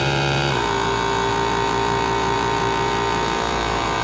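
FoodSaver vacuum sealer running with a steady motor hum while heat-sealing a strip of bag material. Its note shifts slightly a little under a second in.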